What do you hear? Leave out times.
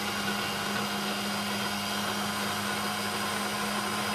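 Braun hand blender's motor running on its chopper bowl attachment, chopping strawberries.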